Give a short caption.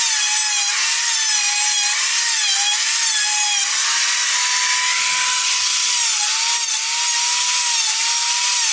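Small-bar chainsaw cutting branch tiers into a small wooden carving. It runs at a steady high whine that dips briefly and recovers each time it bites into the wood.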